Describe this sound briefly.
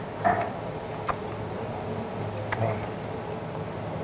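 Pork sizzling on a tabletop barbecue grill, with a few sharp clicks of metal tongs turning the meat.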